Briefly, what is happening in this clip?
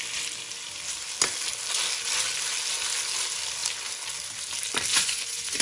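Cornstarch-coated chicken pieces sizzling in oil in a nonstick frying pan.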